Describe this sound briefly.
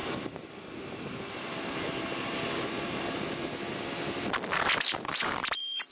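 Hero Honda scooter at speed: engine drone under heavy wind rush on the microphone.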